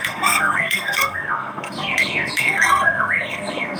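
Small birds chirping, a quick, overlapping run of short falling chirps, with a few sharp clicks among them.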